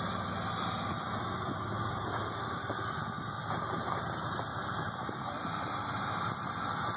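Rock-crawler buggy's engine running steadily at low speed as it creeps over rocks, with a few faint knocks.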